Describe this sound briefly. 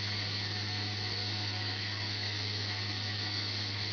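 Steady low drone of an MC-130J Commando II's four turboprop engines, heard inside the aircraft in flight.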